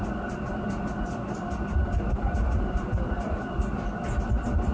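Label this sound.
bird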